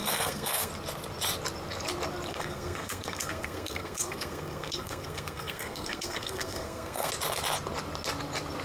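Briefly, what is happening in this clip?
Close-up eating of noodles in broth.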